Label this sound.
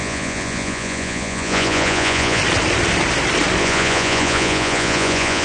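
floodwater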